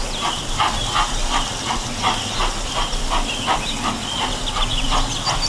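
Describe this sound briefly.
LNER B1 class 4-6-0 steam locomotive working a train and climbing away, its exhaust chuffing in a steady, even beat over a low rumble. Brief high chirps come through a few times.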